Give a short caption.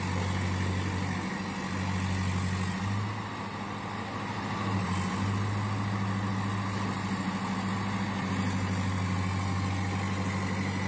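Old crawler bulldozer's diesel engine running steadily under load as it pushes and levels wet earth with its blade.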